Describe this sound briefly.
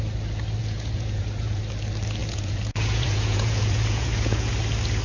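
Rain falling into a shallow pool of muddy floodwater, as a steady hiss with scattered drop ticks over a steady low hum.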